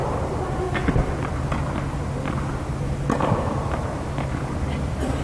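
Tennis ball knocks off racket strings and court, three sharp strokes about two seconds apart, over a steady low hum.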